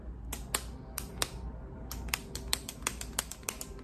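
Plastic clicks from a click-type lip gloss stick being pressed over and over, at first a couple a second and then faster, about five or six a second, in the second half.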